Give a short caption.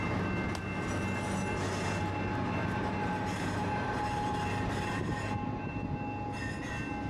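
Amtrak passenger cars rolling past over a grade crossing.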